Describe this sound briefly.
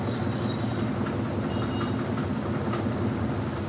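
Steady, even machine hum and rumble with no break.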